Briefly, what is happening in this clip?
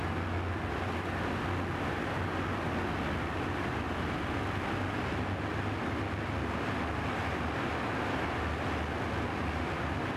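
Narrow-gauge diesel locomotive and train running steadily through a rock tunnel: a continuous low engine drone under a dense rumble of the moving train.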